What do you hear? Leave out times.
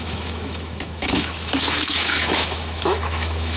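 Hands working a plant's root ball in a bucket of water to soak off its sphagnum moss.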